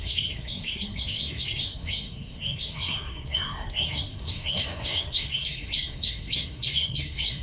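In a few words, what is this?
songbird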